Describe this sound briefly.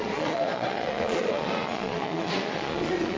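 Indistinct voices and chatter in a large store hall, with scattered clicks and knocks from footsteps and a rolling wire shopping cart.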